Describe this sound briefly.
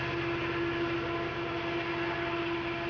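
Diesel-electric helper locomotives pushing at the rear of a heavy coal train on a steep grade, their engines running hard in a steady drone with a strong held tone.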